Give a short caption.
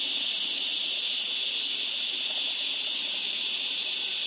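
Steady high-pitched insect chorus, a dense unbroken drone.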